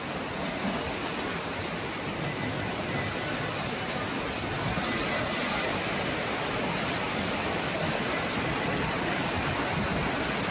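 Test discharge of a large mixed-flow pump: water gushing from a vertical discharge pipe onto steel floor grating, a steady rushing that gets slightly louder about four seconds in. The pump and its electric motor run steadily underneath.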